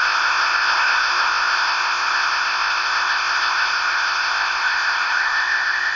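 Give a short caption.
Blower (cooling-fan) sound from the Märklin BR 150 model locomotive's sound decoder, played on its speaker.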